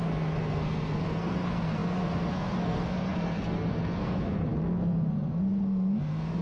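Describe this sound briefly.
Big-block Chevrolet V8 of a dirt modified heard onboard at racing speed, running hard and loud. Its note holds mostly steady but drops and climbs again several times as the throttle comes off and back on through the turns.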